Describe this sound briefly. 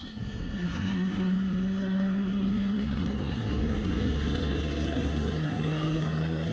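A backhoe's diesel engine pulls the machine along the road.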